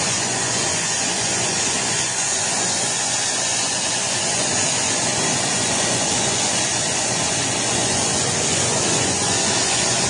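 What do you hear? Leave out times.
Oxy-fuel torch with a rosebud heating tip burning with a steady hiss as it heats a steel exhaust pipe red hot for bending.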